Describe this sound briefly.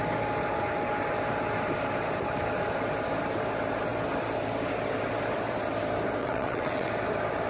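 Mercury 200 hp outboard motor running at planing speed while towing a water-skier, over the rush of water and wind.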